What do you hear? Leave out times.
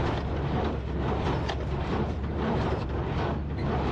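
Tractor engine running under load while pulling a small square hay baler, with the baler working hay in a steady, even rhythm over the engine drone.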